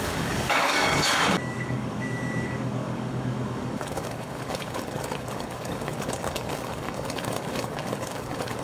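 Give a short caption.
Kitchen work noises.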